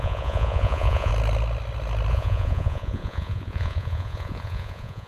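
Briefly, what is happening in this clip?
Old Belarus MTZ tractor's diesel engine running steadily under load, driving a rear-mounted rotary tiller through the soil.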